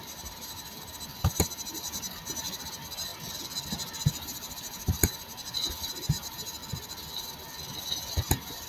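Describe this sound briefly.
Scattered single clicks of a computer mouse.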